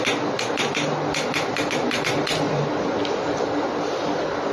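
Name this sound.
action figure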